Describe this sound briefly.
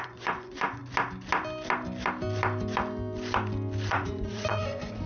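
Knife chopping food on a cutting board.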